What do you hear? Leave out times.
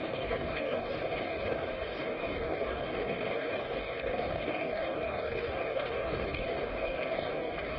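A steady mechanical hum made up of several held tones, unchanging in level.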